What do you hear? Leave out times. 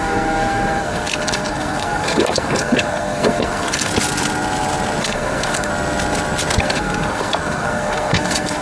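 Scattered small clicks, taps and scrapes as a chrome finisher strip is worked into a windscreen's rubber seal with a wire hand tool, over a steady background hum.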